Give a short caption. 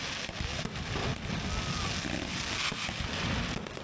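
Aerial fireworks display: a continuous barrage of booming shell bursts, with many sharp bangs and cracks going off throughout.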